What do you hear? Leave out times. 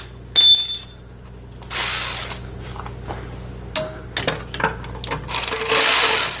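Cordless power tool driving a starter mounting bolt.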